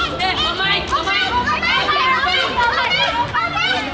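A group of young people's voices talking and calling out at once, high-pitched, excited and overlapping, with no one voice standing clear.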